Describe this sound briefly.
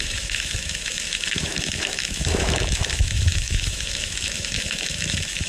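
Underwater ambience picked up by the camera: a dense, steady, fine crackling.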